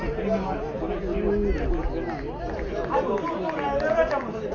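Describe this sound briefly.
Indistinct chatter and calls from several voices around an amateur football pitch, overlapping, with no single voice clear.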